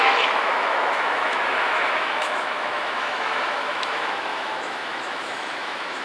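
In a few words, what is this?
aircraft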